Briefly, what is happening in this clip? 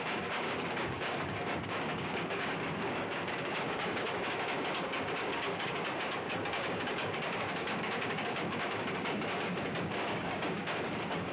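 Nashik dhol ensemble: many large two-headed barrel drums beaten together in a fast, dense, unbroken rhythm, very loud.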